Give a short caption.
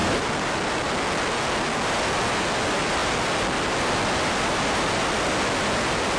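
Loud, steady hiss of radio static from an analog FPV video receiver's empty audio channel.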